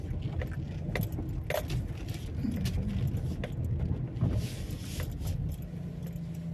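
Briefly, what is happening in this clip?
Car driving slowly, heard from inside the cabin: a steady low rumble of engine and tyres.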